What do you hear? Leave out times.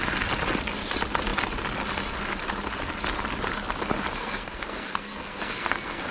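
Wind buffeting the microphone with a steady low rumble, as when moving fast outdoors, a faint steady hum running under it.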